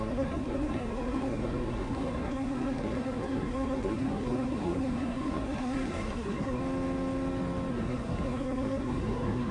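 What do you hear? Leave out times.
Yamaha MT-09's three-cylinder engine with a full aftermarket exhaust and a remap, pulling at full throttle with its pitch climbing slowly.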